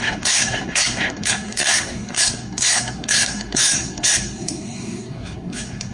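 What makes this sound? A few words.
ratchet driver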